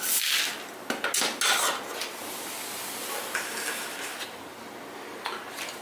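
Rolled oats poured into a plastic mixing bowl: a brief pouring hiss, then a few sharp clicks and knocks of kitchenware against the bowl.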